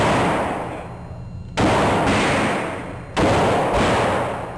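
.357 Magnum revolver fired four times, about a second and a half apart. Each shot is a sharp crack that dies away slowly in the echo of an indoor shooting range.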